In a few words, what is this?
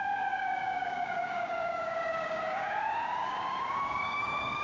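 fire engine siren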